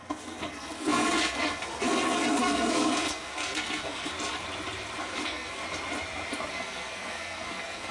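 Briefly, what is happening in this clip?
Rushing water.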